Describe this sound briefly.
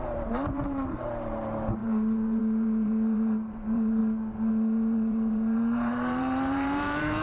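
Porsche 718 Cayman GT4's naturally aspirated 4.0-litre flat-six, modified for sound, running hard on track and heard from inside the cabin.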